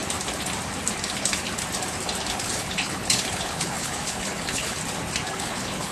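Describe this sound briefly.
Heavy rain pouring onto concrete paving and bare ground: a dense, steady hiss of splashing drops, full of tiny individual drop impacts.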